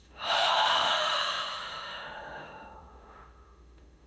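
A person's slow, deep exhale: one long sigh that starts about half a second in and fades away over about three seconds, a deliberate calming breath.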